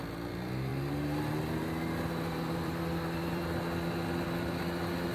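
ATV engine revving up over the first second or so, then running steadily at high revs.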